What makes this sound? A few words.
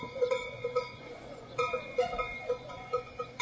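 cowbell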